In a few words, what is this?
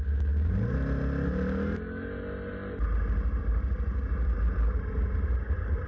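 motorcycle engine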